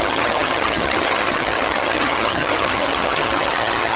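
Steady rushing of a flowing stream, with one small knock about two and a half seconds in.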